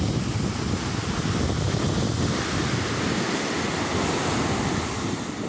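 Ocean surf on a sandy beach: a wave breaks and its foam rushes up the shore with a swelling hiss that drops off near the end. Underneath is a steady low rumble of wind buffeting the microphone.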